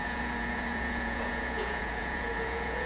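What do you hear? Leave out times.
A 700 series Rail Star shinkansen pulls slowly into the platform and brakes. Under a steady rumble there are thin whining tones.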